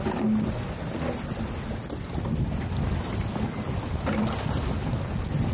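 Low rumble and grinding of broken river ice floes flowing downstream as an ice jam breaks loose, mixed with wind buffeting the microphone. Two brief knocks, one under half a second in and one about four seconds in, the first the loudest.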